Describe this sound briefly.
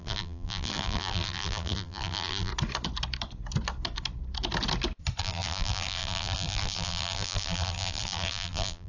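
Fast typing on an Acer laptop keyboard: a dense, continuous patter of key clicks with a few short breaks.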